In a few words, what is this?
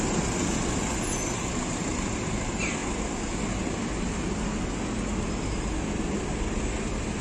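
traffic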